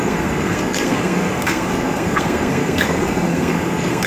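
Eating by hand from a steel plate: a few faint, sharp clicks as fingers mix rice and chicken liver against the plate, over a steady low hiss.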